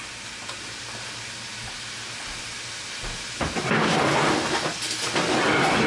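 A knob of cold butter melting into a reduced pan sauce in a cast iron skillet, with a faint steady sizzle. Starting about three seconds in, two loud noisy rustling or scraping sounds of about a second each, one after the other, from a source that is not in the picture.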